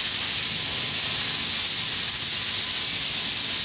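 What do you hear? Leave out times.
A loud, steady hiss, with a few faint knocks as a wheel is handled and fitted onto a wheel balancer.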